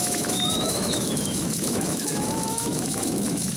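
Strong wind buffeting the microphone: a loud, rough, unsteady rumble with uneven low thuds, with a few faint voices calling above it.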